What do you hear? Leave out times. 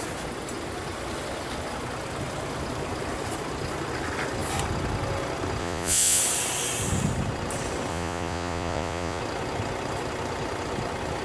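A bare bus chassis rolling under its own power with a steady running noise.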